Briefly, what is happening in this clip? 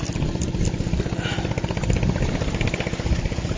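Small Ryobi spinning reel being cranked fast to bring in a hooked fish, its gears giving a rapid, even whirring rattle.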